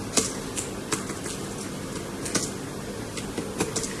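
Typing: a dozen or so short, irregular key clicks over a faint steady hiss.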